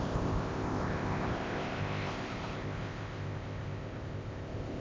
台東市, Taiwan - The beach at night
Sitting on the beach, The sound of the waves at night, Zoom H6 M/S
Taitung City, Taitung County, Taiwan, 16 January 2014